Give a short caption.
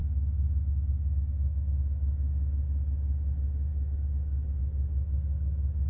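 Audiobahn AW1508X 15-inch subwoofer, its surround glued back on, playing a loud, steady deep bass note in a carpeted box inside a truck cab.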